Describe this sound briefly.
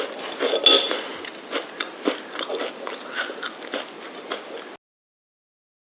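Biting into and chewing a dense, dry homemade chocolate chip cookie close up: a couple of light clicks.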